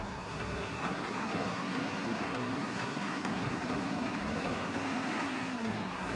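Diesel engine of an XCMG LW300FN wheel loader running hard as the machine drives its bucket into a sand pile. The engine note sags briefly near the end, then picks up again.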